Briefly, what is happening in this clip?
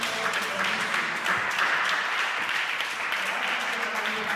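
A small group of dancers applauding, many hands clapping quickly and unevenly.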